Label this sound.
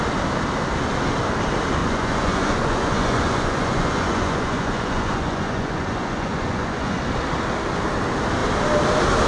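model airplane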